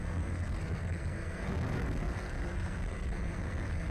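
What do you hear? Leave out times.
Radio-controlled model car driving over a concrete parking deck, heard close up from a camera mounted on the car: a loud, steady rumble of motor, drivetrain and tyres, with a motor whine that shifts in pitch as the throttle changes.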